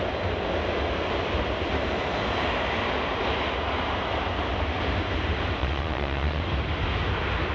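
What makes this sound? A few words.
jet engine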